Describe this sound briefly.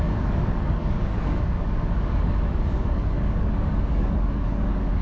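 Volvo B7TL double-decker bus under way, heard from the upper deck: a loud, steady drone over heavy road rumble.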